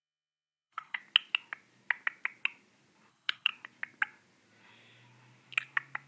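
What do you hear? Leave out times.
A long series of short, sharp clicks and taps, irregular and often in quick clusters.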